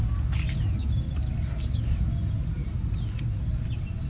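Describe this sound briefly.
Rural outdoor ambience: small birds chirping and chickens calling over a steady low noise, with a few sharp clicks scattered through.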